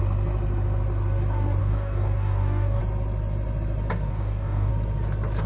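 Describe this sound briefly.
JCB 3DX Super backhoe loader's diesel engine running steadily while the backhoe digs out a tree stump, with a changing hydraulic whine and scattered sharp knocks and clanks from the bucket and boom.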